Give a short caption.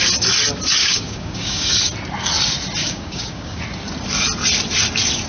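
A bare hand rubbing and smearing a black coating onto the firebrick lining of a metal-melting furnace.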